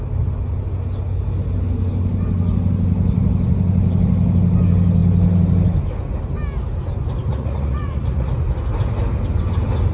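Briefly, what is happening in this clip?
Double-headed Class 68 diesel-electric locomotives with a freight train approaching: a low diesel engine note first, stepping in pitch.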